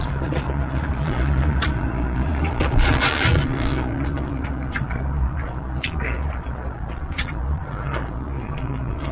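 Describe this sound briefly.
A person chewing and biting into pepperoni pizza close to the microphone, with wet mouth clicks and smacks throughout.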